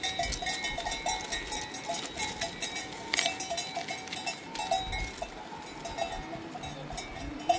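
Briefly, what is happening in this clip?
Many livestock bells on a flock clinking and ringing without pause.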